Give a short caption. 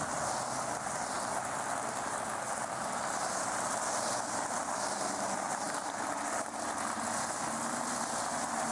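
Aston Martin sports cars pulling away one after another at low speed across a gravel forecourt, their engines running over the steady crunch of tyres on gravel.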